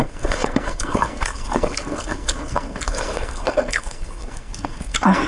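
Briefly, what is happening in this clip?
Clear plastic food container crinkling and clicking as saucy cowhide strips and vegetable roots are shaken and pulled out of it with wooden chopsticks, with close chewing mixed in.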